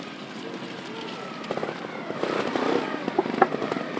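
Trials motorcycle engine revving in uneven blips, with sharp crackling pops, growing louder through the second half.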